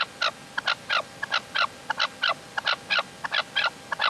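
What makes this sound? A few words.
partridge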